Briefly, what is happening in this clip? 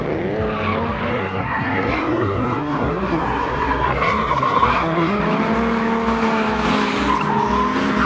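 Volvo 740GL sedan drifting: the engine revs up and down over and over while the tyres squeal.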